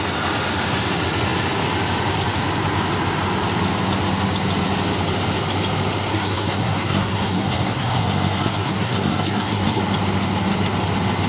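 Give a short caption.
FMWorld Ruilong Plus tracked rice combine harvester running steadily as it harvests rice: a loud, even machine noise with a constant low hum.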